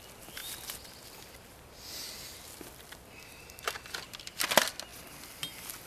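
Rustling and crunching of footsteps on dry pine needles and leaf litter as a person gets up and moves about, with a cluster of sharp clicks and knocks from handling an airsoft rifle; the loudest knock comes about four and a half seconds in.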